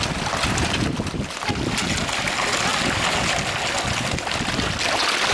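A large crowd of carp thrashing and splashing at the water surface, a continuous watery hiss that swells briefly near the end, with wind buffeting the microphone underneath.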